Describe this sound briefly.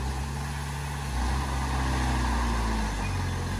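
Diesel engine of a small Komatsu D20P crawler bulldozer working, its pitch rising and falling again and again as the load changes while it pushes fill.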